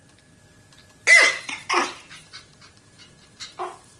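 Small fluffy dog barking: one sharp, loud bark about a second in, a second shorter bark just after, and a faint short sound near the end.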